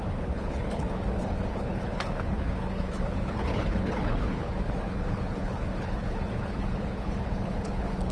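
An engine running steadily, a continuous low hum with a few faint clicks over it.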